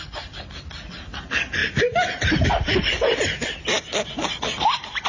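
Human laughter in quick repeated bursts, growing from about one and a half seconds in.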